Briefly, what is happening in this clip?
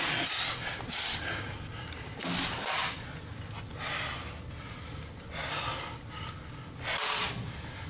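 Machete blows striking a dented metal round shield: about fifteen sharp clangs and knocks at irregular intervals, some in quick pairs, over a steady low hum.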